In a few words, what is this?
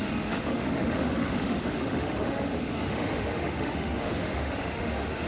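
freight train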